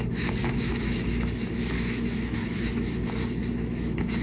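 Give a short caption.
Trading cards being slid and shuffled through the hands: faint, scattered card-on-card scrapes and soft flicks as they are sorted one behind another. A low steady hum runs underneath.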